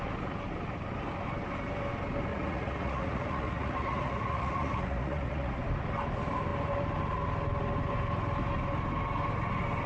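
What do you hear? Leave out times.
Small Yamaha motorcycle engine running steadily at city cruising speed, with road and wind noise.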